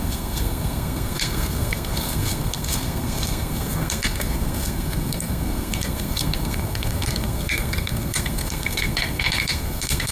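Small, sharp plastic clicks and taps from an action figure and its packaging being handled: scattered ticks with one louder click about a second in, and a quick run of clicks near the end.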